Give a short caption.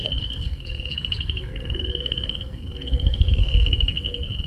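Frogs calling in chorus.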